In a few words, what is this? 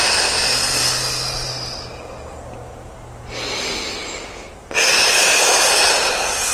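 breathing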